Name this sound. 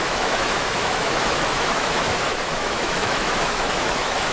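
waterfall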